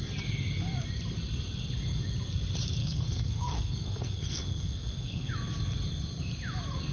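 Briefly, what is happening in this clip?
Forest insects droning in a steady high hum.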